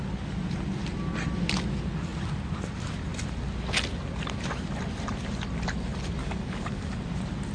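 Dogs playing in and around a plastic kiddie pool: scattered small splashes, paw steps and clicks, the sharpest about three and a half seconds in, over a steady low background rumble.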